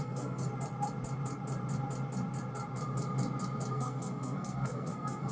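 12 V diesel air heater running after start-up: a steady fan whir and hum, with a rapid, even ticking of about five a second from its fuel dosing pump.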